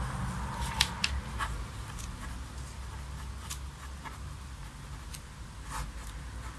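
Pen writing on squared paper: faint scratches and light ticks of the tip on the sheet, scattered through, over a low steady hum.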